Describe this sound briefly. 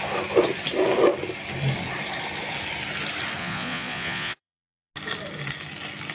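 Rohu fish steaks sizzling steadily as they fry in hot oil in a pan, a continuous hiss.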